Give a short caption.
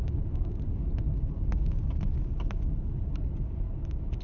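Road noise heard from inside a moving car's cabin: a steady low rumble of tyres and engine, with a few faint short clicks scattered through it.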